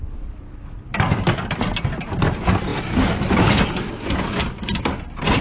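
Metal scrap clanking and rattling, starting about half a second in, over a low engine hum.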